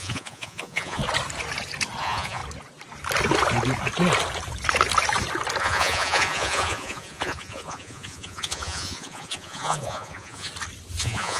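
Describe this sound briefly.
Water splashing and sloshing in irregular bursts, with small clicks and trickles.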